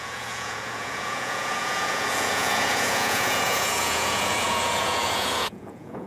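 Diesel freight locomotive approaching and passing at speed: engine and wheels on the rails grow steadily louder, then cut off suddenly near the end, leaving wind on the microphone.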